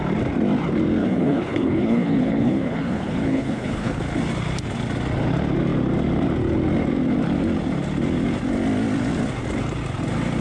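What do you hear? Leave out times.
Dirt bike engine revving up and down continuously as it is ridden hard along an off-road trail, heard from on the bike.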